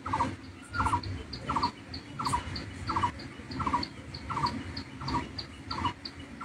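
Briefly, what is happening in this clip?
A bird calling over and over in the background.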